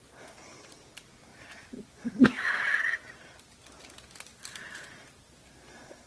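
One short, breathy rush of air, a sniff or huff, about two and a half seconds in, over faint room noise.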